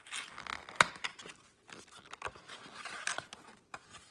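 Cardboard packaging being handled as the insert is lifted out of the box: light scraping and rustling of cardboard with scattered sharp clicks, the loudest about half a second in.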